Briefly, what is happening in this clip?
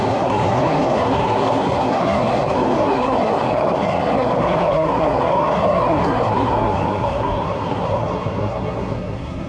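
EH200 twin-unit electric locomotive hauling a freight train of flat wagons past at speed: a steady running rumble with a hum of the locomotive's motors and the wagons' wheels on the rails.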